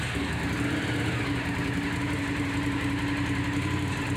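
Honda VTR1000 Firestorm's 996 cc V-twin engine idling steadily, run with the cooling system open so it can be topped up with water and air bubbles purged during a coolant flush.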